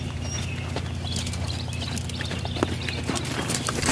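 Hoofbeats of a horse trotting on sand footing, an uneven soft clip-clop that grows more frequent and louder toward the end as the horse passes close by.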